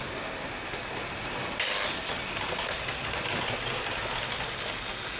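Model railway: a sharp, loud clack about one and a half seconds in and a smaller click a second later, then a run of light clicking as a model electric train rolls along the track into the station.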